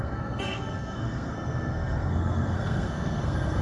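Diesel engine of a Komatsu PW140 wheeled excavator working, a steady low rumble that grows louder from about two seconds in as the boom lifts a loaded bucket. A short high toot sounds about half a second in.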